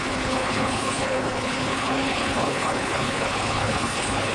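Small solar-powered computer cooling fan running steadily: a motor hum of several steady tones over the whir of moving air.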